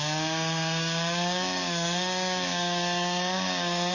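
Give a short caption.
Stihl two-stroke chainsaw cutting through a fallen tree trunk, the engine pitch dipping and recovering under load.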